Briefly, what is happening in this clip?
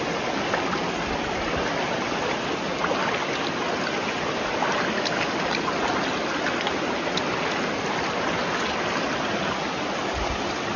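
Shallow rocky creek flowing over stones.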